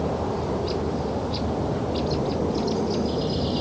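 Steady background noise with a low hum, broken by a few faint, short high chirps and a faint high tone near the end.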